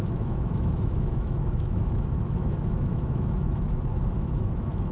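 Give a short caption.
Hyundai Veloster Turbo being driven: a steady, low road and engine noise that holds an even level throughout.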